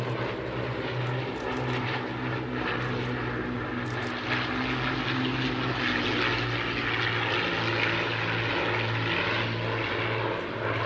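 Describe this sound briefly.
Avro Anson C19's twin Armstrong Siddeley Cheetah radial engines running steadily in flight.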